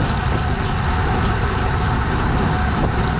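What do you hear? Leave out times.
Steady rush of wind and tyre noise from a road bicycle rolling along asphalt, with a deep rumble of wind buffeting the microphone.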